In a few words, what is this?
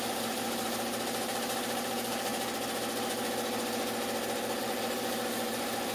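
scroll saw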